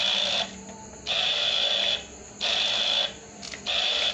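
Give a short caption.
Toy RC car's small electric motor and gears whirring at full throttle.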